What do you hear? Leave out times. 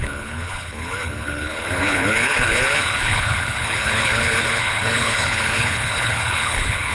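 Yamaha YZ250 two-stroke motocross bike engine, heard from the rider's helmet, revving hard with its pitch rising and falling over and over as the throttle opens and closes and the gears change.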